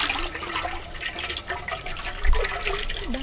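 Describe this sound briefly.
Cooking oil pouring in a steady thin stream into a large metal wok, splashing and trickling into the growing pool of oil.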